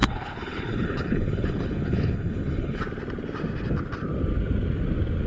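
Motorcycle engine running steadily on the move, a low pulsing rumble, with a few short sharp ticks over it.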